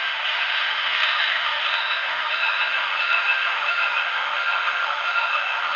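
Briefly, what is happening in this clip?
HO-scale Southern Pacific diesel switcher model running along the layout track.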